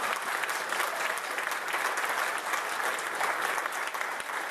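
Congregation applauding: many hands clapping steadily.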